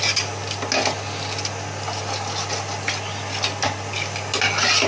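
A metal ladle stirring thick cooked dal in a pressure cooker, knocking a few times against the pot, once most sharply about a second in, over a steady low hum.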